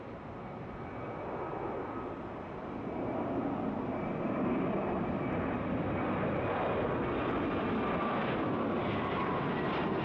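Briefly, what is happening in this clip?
Twin-engine Airbus A321 jetliner taking off.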